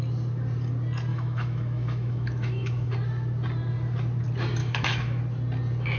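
Spoon and chopsticks clinking lightly against ceramic dishes during a meal: scattered small clicks, with a louder cluster about four and a half seconds in, over a steady low hum.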